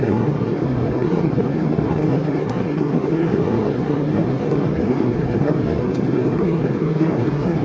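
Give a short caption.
Steady cabin noise of a Bombardier CRJ700 regional jet in flight, heard from a window seat: an even, low rush of airflow and the hum of its rear-mounted GE CF34 turbofan engines, with the aircraft in descent.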